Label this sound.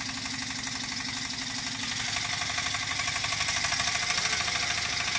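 boat engine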